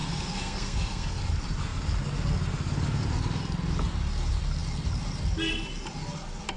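Street traffic rumbling steadily, with short vehicle horn toots about three times: near the start, about five seconds in, and near the end.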